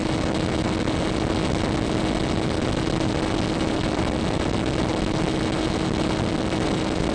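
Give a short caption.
RC airplane's motor and propeller running at a steady pitch, heard with a constant rush of wind over the onboard camera's microphone.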